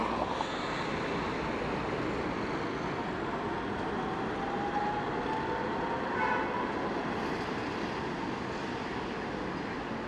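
A tram and city traffic passing on a street: steady road and rail noise, with a faint rising whine about halfway through and a brief higher tone just after it.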